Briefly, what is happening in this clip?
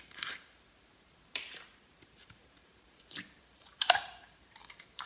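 Glittery slime being squeezed by hand out of a soft plastic tub.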